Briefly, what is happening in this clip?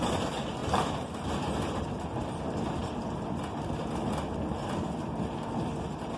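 Inside a 2008 NABI 45C articulated transit bus cruising along a street: steady drone of its Cummins Westport ISL G natural-gas engine mixed with road and wind noise.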